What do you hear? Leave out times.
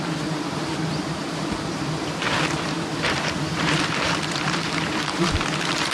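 A swarm of giant honeybees buzzing steadily around their comb.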